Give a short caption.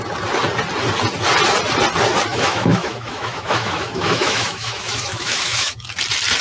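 Tissue paper rustling and crinkling as it is handled and pulled away from a wrapped item.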